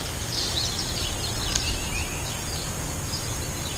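Small birds chirping and singing again and again, with short high notes and quick falling whistles, over a steady low background rumble.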